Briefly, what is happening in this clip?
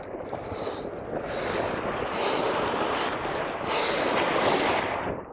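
Wind buffeting the microphone over choppy water, with small waves washing onto a gravel beach.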